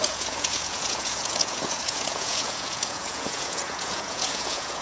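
Loose gravel crunching under the tyres of an off-road Segway and under feet, a steady crackling hiss with many scattered sharp clicks.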